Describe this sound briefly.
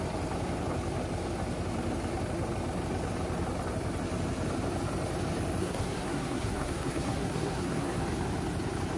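Engine-driven air-blast crop sprayer running steadily, its engine and fan blower driving the spray mist.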